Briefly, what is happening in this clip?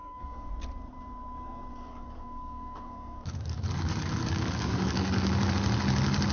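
A car engine, laid over the picture.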